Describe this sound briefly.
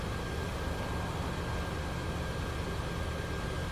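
Scania E400 double-decker bus's diesel engine idling steadily, heard from the upper deck, with a thin steady whine over the low rumble.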